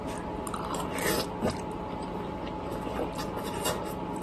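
A person eating ramen noodles: faint chewing and slurping, with a few small mouth clicks scattered through.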